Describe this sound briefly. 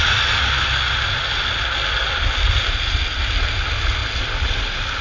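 Wind buffeting a camera microphone on a moving drift trike, over a steady rolling hiss of the trike's wheels on asphalt.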